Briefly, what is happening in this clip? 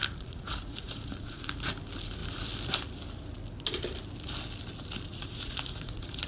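A parcel's packaging being torn open and crinkled by hand, with a steady run of irregular crackles and small clicks.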